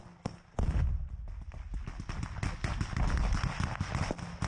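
Small-arms gunfire in a firefight: many sharp, irregular shots cracking throughout, some close and some further off. There is a heavier thump with a low rumble after it about a second in.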